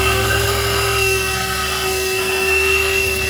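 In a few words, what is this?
vacuum cleaner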